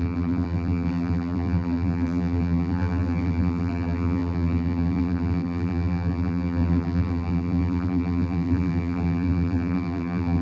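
Steady low roar of a glassblowing studio's gas-fired furnaces and burners. A faint hiss of steam comes from the wet wooden block held against the hot glass.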